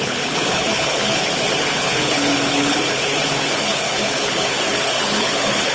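Home-built CoreXY 3D printer printing: a steady hiss from its cooling fans, with short humming tones from the stepper motors that change pitch as the print head moves.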